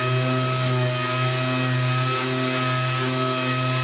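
Air-powered random orbital sander running steadily on a freshly clear-coated carbon-fibre side panel, sanding the gloss down to matte: a constant hum and whine over an even hiss.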